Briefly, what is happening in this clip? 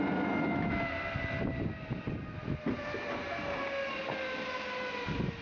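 Zipline trolley pulleys running along the steel cable: a steady metallic whine with several overtones that slides slowly down in pitch, with a few short knocks along the way.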